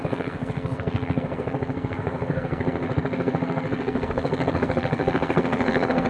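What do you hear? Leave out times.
Helicopter flying overhead with a snowmobile slung beneath it on a long line, its rotor beating steadily over an even engine drone.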